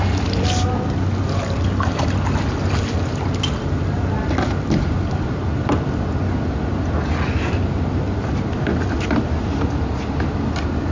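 Water splashing and trickling from a kayak paddle as a plastic sit-on-top kayak is paddled and brought alongside a wooden jetty, with a few short sharp knocks and a steady low hum underneath.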